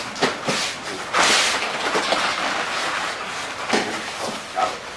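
Two fighters grappling against a chain-link cage wall: scuffling and bodies pressing on the fence, with several sharp knocks early on and again near the end, and a longer burst of noise about one and a half seconds in.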